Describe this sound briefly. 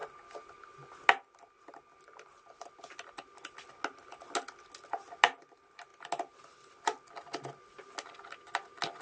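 Irregular clicks and taps of small plastic parts, wires and tweezers being handled as a cordless screwdriver's plastic housing is reassembled.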